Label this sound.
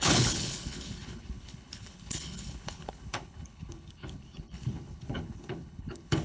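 rooster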